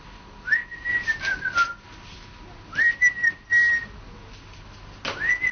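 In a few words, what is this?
whistling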